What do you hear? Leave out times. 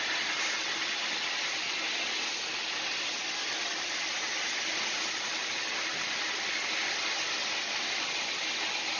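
Wet-vac extractor running, sucking air and flood water off a concrete floor through a small water claw tool on its hose: a steady, high hiss.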